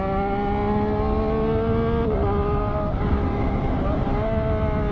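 Triumph Daytona 675R's three-cylinder engine pulling at a slowly rising pitch, changing gear about two seconds in, then running on at a steady, slowly falling pitch, over the rush of wind.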